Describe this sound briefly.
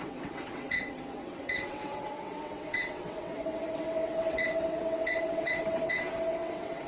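Treadmill's control panel beeping about a dozen times as its buttons are pressed, some beeps in quick runs, over the hum of the treadmill motor, whose whine slowly rises in pitch as the belt speed is raised.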